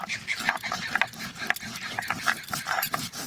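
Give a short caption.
Dry coriander and cumin seeds being crushed on a wet stone grinding slab (shil-nora) with a stone roller.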